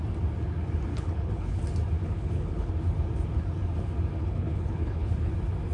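Steady low rumble of background noise, with a few faint clicks about a second and one and a half seconds in.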